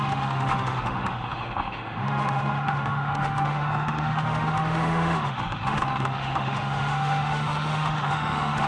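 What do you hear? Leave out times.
Motorcycle engine running under way on a downhill ride.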